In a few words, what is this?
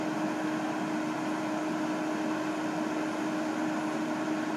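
machinery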